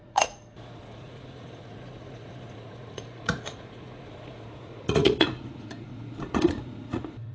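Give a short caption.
Kitchen work: scattered clinks and knocks of dishes, glass and utensils.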